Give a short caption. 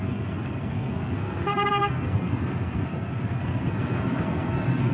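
Steady truck engine and road noise heard from inside the cab.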